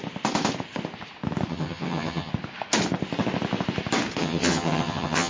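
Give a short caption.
Automatic gunfire from several guns on a firing line.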